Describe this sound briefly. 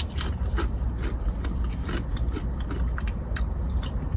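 Close-up chewing and crunching of spicy Doritos tortilla chips eaten with bean dip: a scatter of short, sharp crunches over a low steady hum.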